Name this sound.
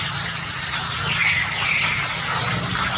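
engine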